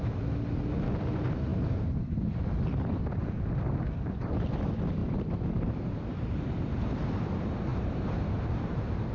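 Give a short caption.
Motorcycle engine running on the move, its note rising and falling with the throttle, under a heavy rush of wind on the microphone.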